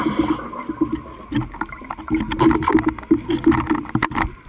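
Underwater sound from a diving camera: scuba regulator bubbles, irregular bubbling and gurgling, with a few sharp clicks near the end.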